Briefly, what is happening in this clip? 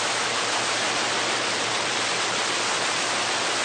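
Airboat running at speed across open water: a steady, loud rushing noise from the engine and the large air propeller, with a faint even engine hum underneath.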